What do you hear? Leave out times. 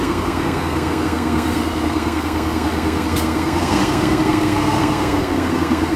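Faun F2000C wheel loader's diesel engine working, its pitch rising and falling as it digs sand, lifts the bucket and tips the load into a dump truck.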